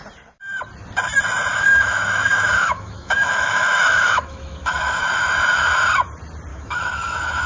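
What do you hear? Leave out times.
Aseel rooster crowing loudly.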